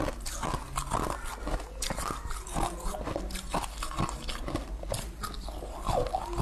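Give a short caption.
Ice being crunched and chewed between the teeth close to a clip-on microphone.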